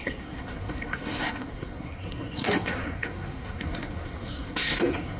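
Metal ladle knocking against a stainless-steel soup pot and a ceramic bowl as hot-pot soup is ladled out: a sharp knock about two and a half seconds in and a rougher, longer clatter near the end, with a few faint ticks between.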